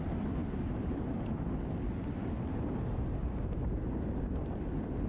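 Steady wind rush on the microphone of a camera moving with an electric skateboard ride, over a low rumble of wheels rolling on asphalt.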